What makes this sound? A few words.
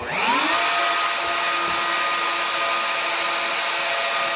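power tool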